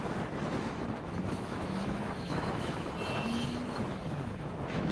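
Škoda Fabia rally car's engine revving up and down as it drives across wet grass, with wind buffeting the microphone.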